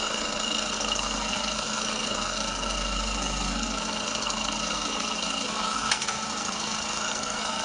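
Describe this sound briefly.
Dental surgical suction unit running with a steady motor hum and whine while its tip draws blood and saliva from a wisdom-tooth extraction site.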